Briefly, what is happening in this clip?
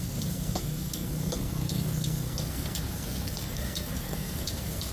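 Egg frying and sizzling in a steel wok, with a metal ladle and spatula stirring it and clacking against the wok many times.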